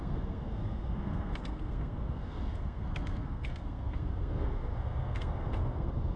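Steady low rumble of wind on the microphone and tyres on the road while riding a bicycle, with a few sharp clicks in pairs about one, three and five seconds in.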